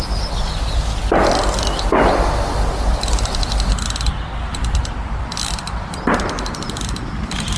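A fixed-spool fishing reel being wound in while a hooked fish is played, with fast light ticking from about three seconds in. There are three sharp knocks: one just over a second in, one about two seconds in, one about six seconds in. Wind rumbles steadily on the microphone.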